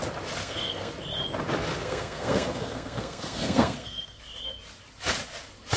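Plastic tarpaulins rustling and crinkling as they are pulled off and dropped, with three sharp crackles near the end. A bird gives a short two-note chirp about every three seconds.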